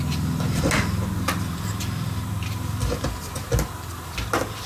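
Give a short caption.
Jigsaw puzzle pieces being handled, tapped and set down on a table: scattered light clicks and taps at an irregular pace, a few sharper ones standing out.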